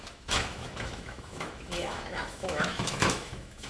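Groceries being handled on a kitchen counter: cans and packages knocked and set down among rustling bags, several sharp knocks, with a short stretch of voice in the background.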